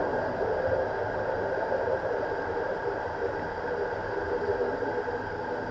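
Steady engine and propeller noise of a Beechcraft King Air's twin Pratt & Whitney PT6A turboprops, heard inside the cockpit on the landing approach just above the runway. It is an even rushing hum with a few steady tones running through it.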